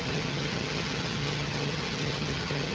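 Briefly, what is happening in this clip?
Cabin noise of a 2018 New Flyer XD40 diesel city bus under way.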